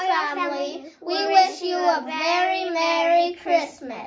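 Children singing, with long held notes and a short break about a second in.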